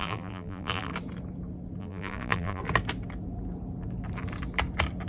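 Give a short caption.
Hand screwdriver tightening the screws on an Autolite 2100 carburetor: irregular clusters of light, sharp clicks from the tool and screws, over a steady low hum.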